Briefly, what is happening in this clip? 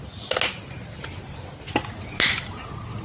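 Steel pruning shears snipping woody stubs and roots off a collected bonsai stump.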